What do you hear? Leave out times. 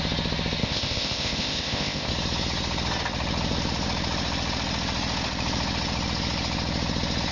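Large table-mounted circular saw running steadily, its blade sawing lengthwise through jackfruit-wood slabs, with the pitch and hiss shifting as the cut loads and eases.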